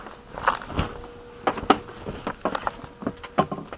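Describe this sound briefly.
Irregular rustling and knocking as the camera and a hand brush against cables and bubble-wrapped battery packing in a cramped space, about fifteen short knocks and scrapes, with a faint steady hum that comes and goes underneath.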